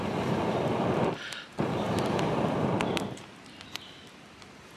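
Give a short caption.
Wood fire in a three-stone hearth.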